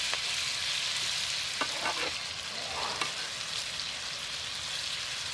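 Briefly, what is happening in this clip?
Duck eggs and ovaries sizzling in a frying pan with a steady hiss, water just added, while a metal spatula stirs them.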